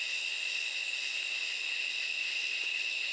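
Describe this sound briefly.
A chorus of katydids calling: a dense, unbroken insect chorus of several high-pitched layers, steady throughout.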